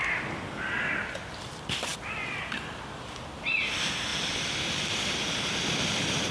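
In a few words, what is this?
crow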